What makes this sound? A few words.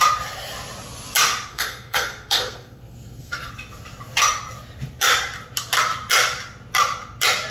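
plastic toy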